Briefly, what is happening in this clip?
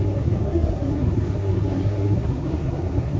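Steady ambient hum and even background noise of an underground pedestrian passage, with a constant low drone.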